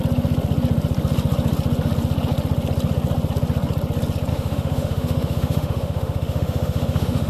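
Small boat engine running steadily under way, with an even, rapid pulse.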